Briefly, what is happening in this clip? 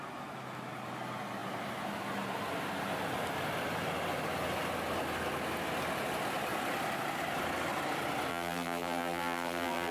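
Crane Carrier concrete mixer truck running its diesel engine as it drives up, sounding its air horn with long steady blasts.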